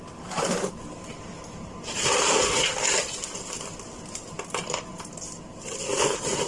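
A hand scooping and stirring a Douglas fir bark and mineral grit cactus potting mix in a plastic tub, the bark chips and grit rattling and pattering as they pour back. The rustle comes in three goes: briefly about half a second in, loudest about two and a half seconds in, and again near the end.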